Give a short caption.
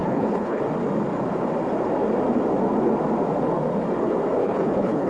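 Jet noise from an F-4G Phantom II's two J79 turbojets as it climbs away after takeoff: a steady rushing noise with slight swells.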